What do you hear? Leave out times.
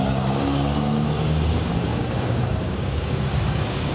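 Road traffic.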